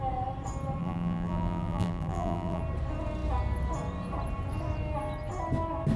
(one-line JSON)
{"title": "Badi Basti, Pushkar, Rajasthan, Inde - Un matin dans la ville de Pushkar", "date": "2014-12-01 08:21:00", "latitude": "26.49", "longitude": "74.55", "altitude": "489", "timezone": "Asia/Kolkata"}